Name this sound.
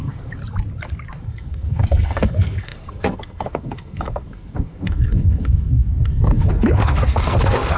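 fish splashing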